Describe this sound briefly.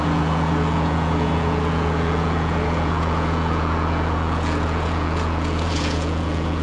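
Kubota BX compact tractor's three-cylinder diesel engine running steadily under load, driving a Land Pride rotary cutter (bush hog) through tall weeds.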